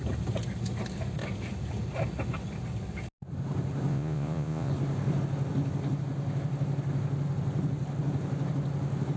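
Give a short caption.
1993 Volkswagen Kombi's air-cooled flat-four engine droning steadily at cruising speed, heard from inside the cab with road and wind noise.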